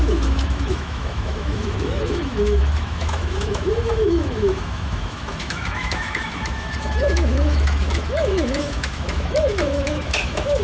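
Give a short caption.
Pouter pigeons cooing.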